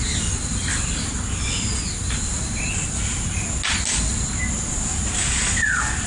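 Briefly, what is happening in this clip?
Outdoor ambience: a steady high-pitched insect drone.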